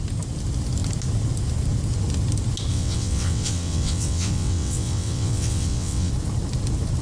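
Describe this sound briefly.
Wood fire burning in a fireplace: a steady low rumble with sharp crackles and spits coming at irregular moments.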